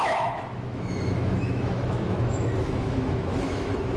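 Haunted-house dark-ride car rumbling steadily along its track, with a low hum underneath. A loud shriek opens it, and a sharp bang sounds near the end.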